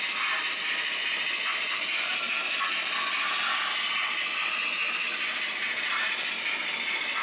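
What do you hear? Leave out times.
N gauge model trains running on the layout: a steady whirr and rattle of small locomotive motors and wheels on the track.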